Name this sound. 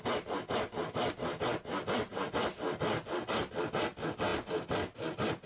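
hand saw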